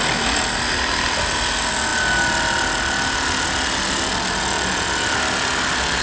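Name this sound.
machine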